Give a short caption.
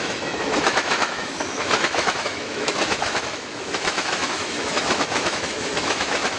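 Canadian National freight train approaching and passing.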